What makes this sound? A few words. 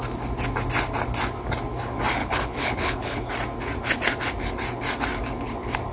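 sandpaper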